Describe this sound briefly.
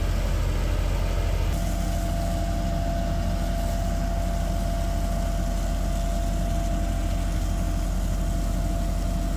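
Diesel engine of a Hamm 3410 single-drum road roller running steadily close by.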